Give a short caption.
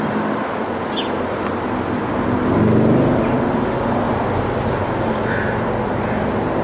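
Bell 505 Jet Ranger X single-turbine helicopter flying over at a distance.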